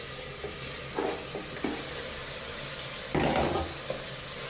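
Chicken pieces sizzling in hot oil in an aluminium pot, stirred with a spoon that knocks and scrapes against the pot, with a louder clatter about three and a half seconds in.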